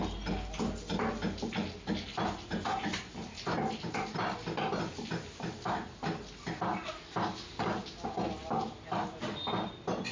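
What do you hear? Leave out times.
Meat cleaver chopping skinned chicken into curry pieces on a wooden tree-trunk chopping block, a rapid, steady series of sharp chops.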